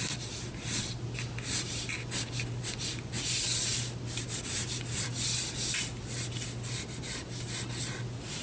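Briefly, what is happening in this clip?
Pencil drawing on paper: a run of faint, short scratchy strokes as long lines are sketched.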